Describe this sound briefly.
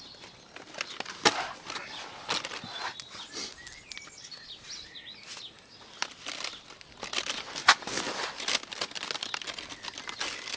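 Old, brittle plastic brushes on a Westwood/Countax powered grass collector's brush shaft rustling and clicking as the shaft is handled with gloved hands, in irregular bursts.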